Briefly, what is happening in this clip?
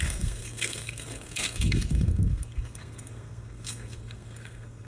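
Pliers crunching and snapping at the edge of a small oyster's shell to break an opening for the knife.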